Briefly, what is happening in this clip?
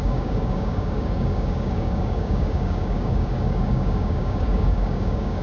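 A car driving slowly, heard from inside the cabin: a steady low rumble of engine and tyre noise on a paved road.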